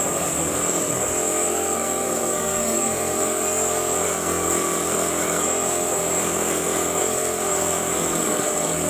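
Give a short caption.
Compressed-air paint spray gun hissing steadily, with an air compressor running, as yellow paint is sprayed.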